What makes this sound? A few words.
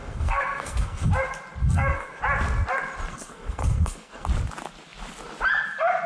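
dog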